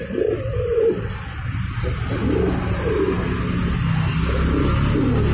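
Magpie pouter pigeons cooing: about five low coos, each with a rolling pitch.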